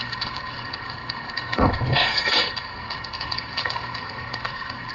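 Two sharp clicks less than a second apart, about two seconds in, from a metal measuring teaspoon and a plastic jug of sodium lactate being handled over a crock pot while teaspoons are measured into cooked hot process soap.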